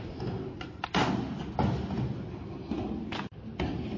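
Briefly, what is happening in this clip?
Skateboard wheels rolling and rumbling on a mini half-pipe, with repeated clacks and thumps of the board.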